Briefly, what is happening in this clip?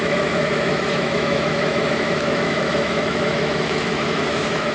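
Mercedes-Benz 250 GD Wolf's OM602 five-cylinder prechamber diesel idling steadily.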